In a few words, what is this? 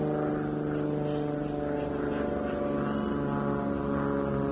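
engine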